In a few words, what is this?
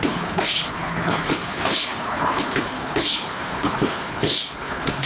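boxing punches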